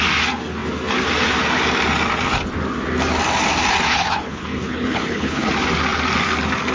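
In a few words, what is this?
concrete float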